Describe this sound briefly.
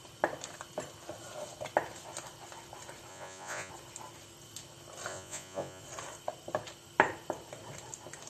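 Wooden spoon stirring thick ham béchamel in a stainless steel pot, with irregular soft knocks and scrapes against the pot throughout.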